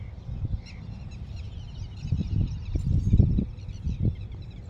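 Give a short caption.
Birds chirping and calling throughout.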